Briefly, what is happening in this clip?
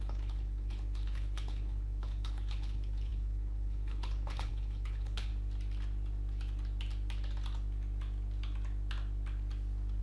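Typing on a computer keyboard: irregular runs of quick key clicks with short pauses, over a steady low hum.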